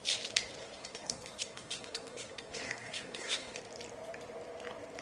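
A cat licking a squeezable Churu paste treat from its tube: an irregular run of quick, wet licks and tongue smacks, several a second.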